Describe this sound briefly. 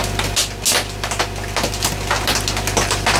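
Hard rain popping on a tin roof.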